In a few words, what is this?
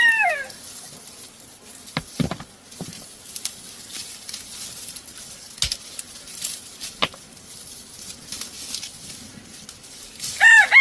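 rooster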